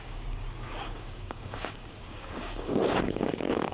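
A brief rasping rustle about three seconds in, lasting about a second, much louder than the faint room tone and light ticks before it.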